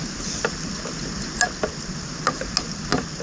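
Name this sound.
drain clearing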